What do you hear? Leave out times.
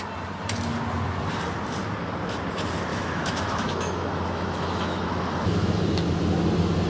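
Road traffic on a highway: a continuous rush of passing vehicles and tyre noise that grows gradually louder.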